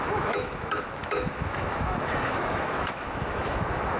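Inline roller hockey play: sharp clacks of sticks and puck, four in quick succession over the first second and a half and one more about three seconds in, over a steady background hiss.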